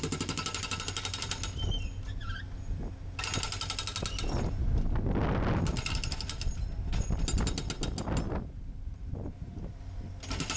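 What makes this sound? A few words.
hydraulic breaker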